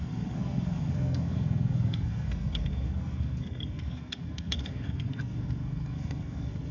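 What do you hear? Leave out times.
Steady low rumble throughout.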